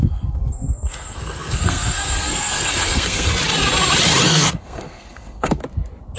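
Cordless Milwaukee impact driver driving a 3.5-inch outdoor screw into the house wall, running for about four seconds, getting louder as the screw goes in and cutting off suddenly as it seats. A few low knocks come just before it starts.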